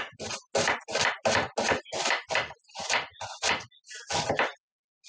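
Nakiri knife chopping a red onion on a wooden cutting board: a fast, even run of sharp knocks, about three to four a second, that stops about a second before the end.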